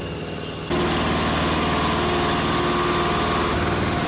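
Engines of munitions-handling vehicles running steadily at low speed. The sound steps up suddenly about half a second in to a louder, steady hum with a faint whine.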